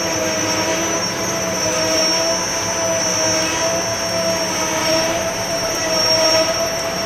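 Tahini mill machinery running steadily: an even mechanical drone with a constant high whine and a lower tone that wavers slightly.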